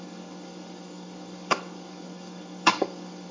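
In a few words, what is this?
cereal and toothpick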